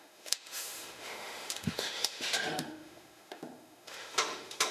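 Metal knocks and clanks from a manual sheet-metal brake and the 18-gauge steel sheet being set in it, with short ringing tones and two sharp ringing clanks near the end.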